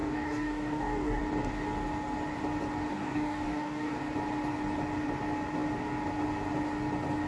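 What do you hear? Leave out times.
Steady electric machine hum with a constant mid-pitched whine, most likely a metal lathe's motor running.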